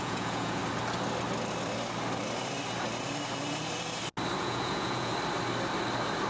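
Fire apparatus diesel engines running steadily, a loud continuous drone with a momentary dropout about four seconds in.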